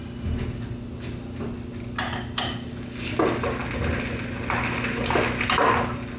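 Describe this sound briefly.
Irregular clinking, knocking and scraping of hand tools and metal bicycle parts being handled during assembly of a Schwinn Sidewinder mountain bike, with a few sharper knocks.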